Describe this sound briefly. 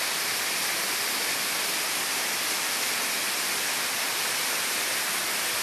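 Small waterfall splashing in thin streams down a rock face into a shallow pool: a steady, even rushing hiss.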